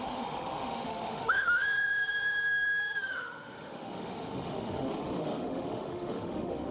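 Steam tram locomotive blowing its whistle once, a single steady tone held for about two seconds, over the steady running noise of the tram.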